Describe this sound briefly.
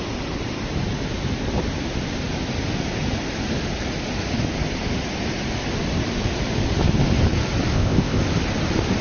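Steady rushing roar of the Krimmler Ache, the mountain river of the Krimml Waterfalls, with wind rumbling on the microphone.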